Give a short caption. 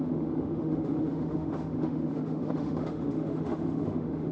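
Passenger train hauled by a ChS8 electric locomotive passing close by: a steady, loud rumble of wheels on rails with a low hum running under it and frequent short clicks from the wheels and rail joints.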